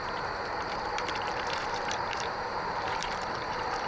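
Water poured from a plastic water bottle into a foil MRE drink pouch: a faint, steady trickle with a few small clicks.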